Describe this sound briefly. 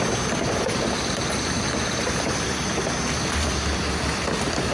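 Automatic bottle filling, capping and labeling line running, with a conveyor carrying 5-litre plastic oil bottles through a labeling machine.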